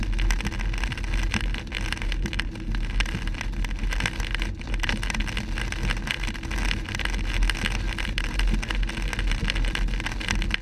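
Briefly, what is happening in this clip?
Car driving on a rain-soaked road, heard from inside the cabin: a steady hiss of tyres on wet pavement over a low road rumble.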